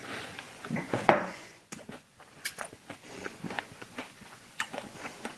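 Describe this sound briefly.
A mouthful of blended Warheads sour hard candy being chewed, with irregular crunching and crackling throughout.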